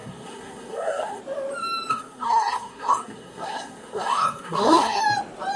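F1b Goldendoodle puppies, about five weeks old, whimpering and crying in a run of about ten short, high cries. The longest and loudest comes near the end and slides down in pitch.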